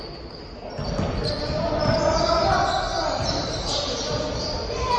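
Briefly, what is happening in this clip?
Basketball bouncing again and again on a hardwood gym court during pickup play, with players' voices calling out, all echoing in a large gym hall.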